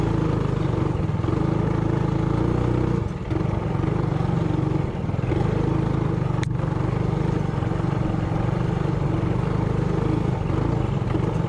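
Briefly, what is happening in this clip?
Trailmaster Hurricane 200X mini bike's single-cylinder four-stroke engine running steadily under way on a sandy trail.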